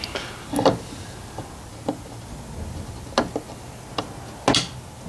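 Scattered light metallic clicks and taps of gears and shaft in a 1942 Harley-Davidson 45 transmission case, as the shaft is turned and pushed to find its spline. About seven ticks with gaps between them; the sharpest one comes a little before the end.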